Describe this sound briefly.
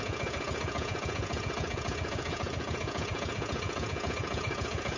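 Small outrigger fishing boat's engine running steadily under way, a rapid, even thumping beat.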